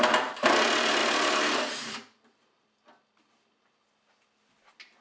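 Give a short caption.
Cordless drill running to back a screw out of a fireplace mantle: a short burst.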